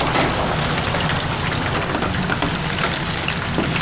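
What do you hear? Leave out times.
Battered chicken deep-frying in hot oil: a steady, dense crackling sizzle over a low hum.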